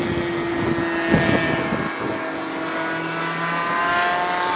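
Electric radio-controlled model biplane flying overhead: a steady whine from its electric motor and propeller, rising slightly in pitch in the second half. Wind rumbles on the microphone, with a brief gust about one and a half seconds in.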